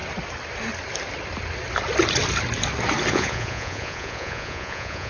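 Shallow trout stream running steadily, with a few brief splashes and rustles about one and a half to two and a half seconds in.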